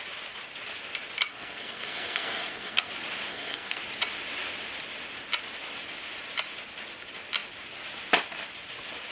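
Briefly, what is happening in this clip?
Hand tools clicking and clinking on engine fittings while hoses and clamps are worked loose.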